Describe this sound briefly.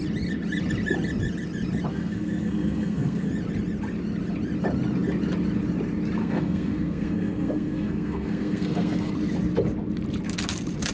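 Steady low hum of a boat motor, with scattered small clicks, while a speckled trout is fought on a spinning rod.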